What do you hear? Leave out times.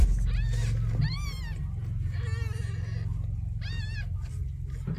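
Six-day-old kittens mewing.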